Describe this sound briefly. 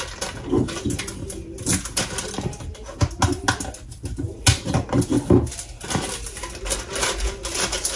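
Plastic handling sounds inside a clear plastic still air box: a zip-top bag of grain crinkling and rustling, and plastic cup lids clicking and tapping.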